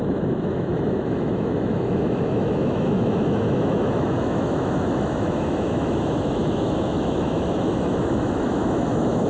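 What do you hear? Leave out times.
Steady rushing airflow over the wing-mounted camera's microphone as an ultralight trike glides with its engine switched off; no engine or propeller note is heard.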